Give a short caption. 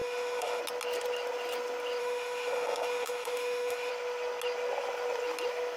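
Light handling sounds: scattered soft clicks and taps as sticker labels are peeled and pressed onto candle vessels and a candle is set down on a stone tabletop.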